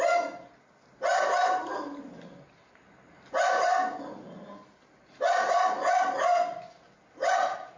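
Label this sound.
dog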